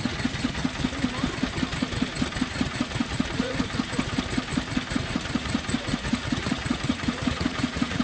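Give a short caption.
1950s Kubota Universe KND5 596 cc tiller engine running at a steady speed with an even firing beat, driving the rotary tiller's belt and pulley.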